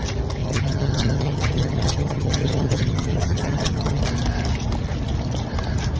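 Footsteps of two Samoyeds and their walker on a wet sidewalk: a quick, irregular run of light clicks and scuffs from paws and shoes, over a low rumble.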